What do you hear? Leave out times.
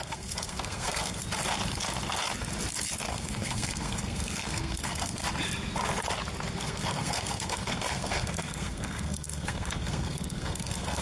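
Low rumbling wind noise on the microphone, with scattered clicks and rustles of hands working lemongrass stalks into a raw chicken.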